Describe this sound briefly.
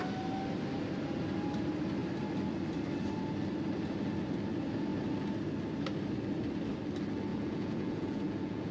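Cabin noise of a Boeing 777-300ER on its takeoff roll: the GE90 jet engines at takeoff thrust under a steady, loud roar.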